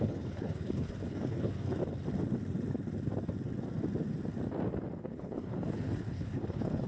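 A moving two-wheeler's engine running steadily, mixed with a low, fluttering rush of wind over the microphone.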